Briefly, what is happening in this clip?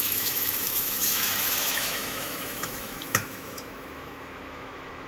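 Onions sizzling in hot oil in a steel pot.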